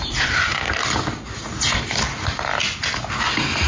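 Paper rustling and handling as a page of a paperback book is turned by hand, with a few short swishes and small taps.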